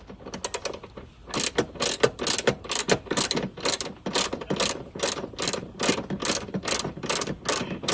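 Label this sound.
ratchet wrench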